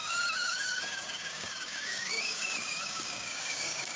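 Electric motor and geartrain of a radio-controlled off-road truck whining under throttle, the pitch jumping up at the start and rising again about two seconds in before holding steady.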